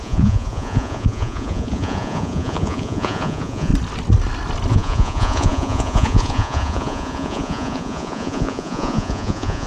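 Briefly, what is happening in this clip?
Mountain bike ridden over a rough dirt and gravel track: a steady rush of tyre and riding noise, with the bike rattling and knocking sharply over bumps.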